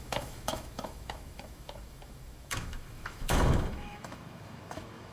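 Quick footsteps on a hard floor, about three short sharp steps a second, followed near the end by a single loud thump.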